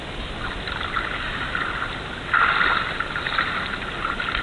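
Water sloshing and splashing as legs wade through shallow water, over a steady low rumble, with a sharp click near the end.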